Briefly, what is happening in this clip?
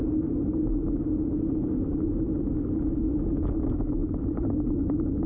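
Steady rumbling hum of a bicycle rolling along pavement, tyre and road noise mixed with wind on a bike-mounted camera's microphone, with a few small knocks from bumps.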